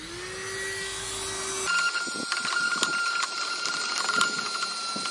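USB mini vacuum cleaner switching on, its small motor spinning up with a quickly rising whine, then running steadily. About two seconds in its note changes to a higher whine as the nozzle goes down into the sewing machine's bobbin area, with light clicks and scrapes of the plastic nozzle against the metal parts.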